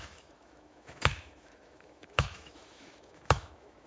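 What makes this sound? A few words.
axe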